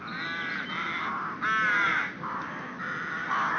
Pl View Rd, St Mawes, Truro, UK - Rookery
I got the ferry from Falmouth to St Maws in a stiff westerly wind, but on landing and only after a short walk I came across a lovely sheltered valley with a large Rookery in it. The sound of the sea in the background along with a few seagulls help to set the scene. Sony M10 built-in mics.
22 March, ~12:00